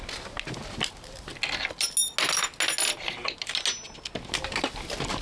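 Footsteps on wooden porch steps, with a plastic carrier bag rustling against the body. Irregular clicks and knocks, plus a brief light metallic jingling about two to three seconds in.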